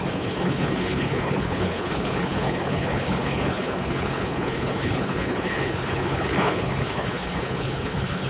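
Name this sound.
engine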